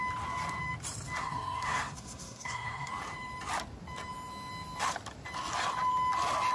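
Small electric RC crawler's motor and speed controller whining at one fixed pitch in several short bursts of throttle, each about a second long with pauses between. Short crackles and clicks from the tyres working over leaf litter and dirt.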